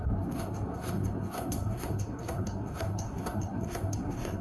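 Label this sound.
scissors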